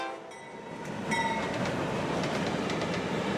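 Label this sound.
freight train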